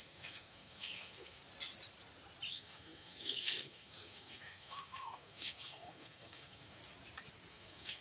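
Steady, high-pitched insect drone from the surrounding vegetation, with faint scattered rustles and ticks of movement through dry undergrowth.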